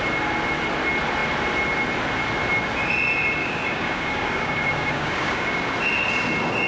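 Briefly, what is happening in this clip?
Steady mechanical din on a car ferry's vehicle deck: ship's machinery and a tractor-trailer's diesel engine as the truck drives off.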